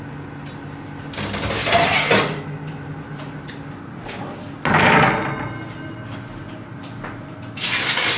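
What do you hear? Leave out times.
Kitchen handling sounds.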